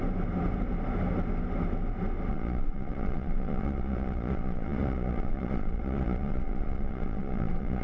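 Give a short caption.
Steady in-flight jet aircraft noise heard from inside the aircraft: an even rushing drone with a constant low hum that does not change.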